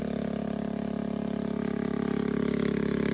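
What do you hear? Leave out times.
A Honda Metro scooter's small single-cylinder four-stroke engine starting and idling.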